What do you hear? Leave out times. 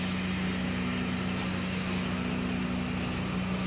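Class 52 diesel-hydraulic locomotive's Maybach MD655 engine running as the train draws in and past, with coach wheels rumbling on the rails.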